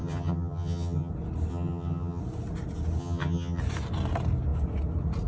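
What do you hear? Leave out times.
Paper pages of a spiral-bound sketchbook being turned by hand: several short rustles and soft clicks.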